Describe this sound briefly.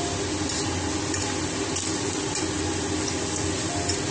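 Cubed potatoes sizzling steadily in hot oil in a metal kadai while a metal spatula stirs them, with sharp clicks now and then as it knocks and scrapes against the pan.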